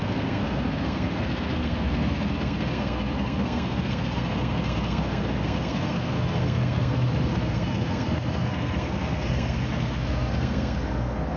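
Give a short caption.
A train of passenger coaches rolling past at close range.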